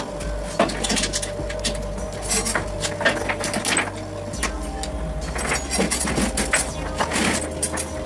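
Steel chain links clinking and jingling against each other and on a round steel grill grate as they are handled, in irregular sharp clinks.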